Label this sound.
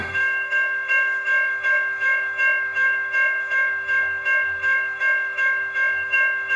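crossing bell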